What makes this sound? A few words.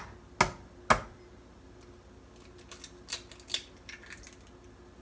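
egg cracking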